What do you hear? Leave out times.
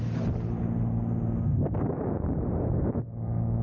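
Single-engine light aircraft's piston engine and propeller droning steadily, heard inside the cabin in flight.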